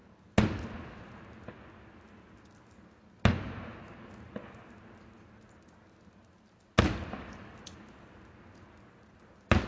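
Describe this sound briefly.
Aerial fireworks bursting overhead.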